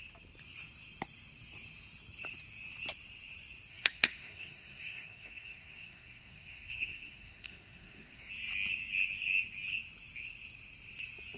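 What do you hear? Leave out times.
A chorus of night insects, crickets and the like, chirring steadily with pulsing swells. Now and then there are sharp clicks and light taps.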